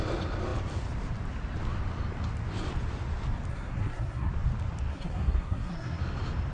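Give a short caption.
Steady low wind rumble on the microphone of a camera carried on a walk outdoors, with several short hissing breaths from the walker.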